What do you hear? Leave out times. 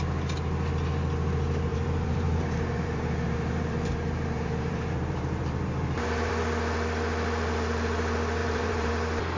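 Fiatagri 160-90 DT tractor's six-cylinder turbocharged 8.1-litre Fiat diesel engine running steadily under load while pulling a four-furrow plough, heard first from inside the cab.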